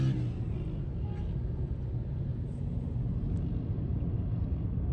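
Wind rushing over the microphone and traffic rumble while riding a motorbike through traffic. A steady low droning note cuts off in the first moment.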